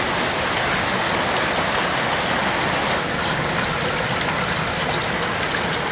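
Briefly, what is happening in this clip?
Heavy rain falling steadily, a continuous hiss of water.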